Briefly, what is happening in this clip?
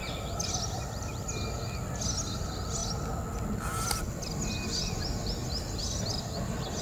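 Birds chirping over and over in short, high calls, many close together, over a steady low background rumble.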